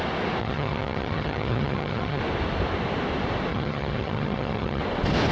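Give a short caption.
Steady rush of running water.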